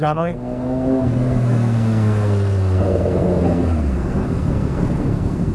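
Motorcycle engine running with its pitch falling steadily as the bike slows, giving way to a steady rushing noise of riding near the end.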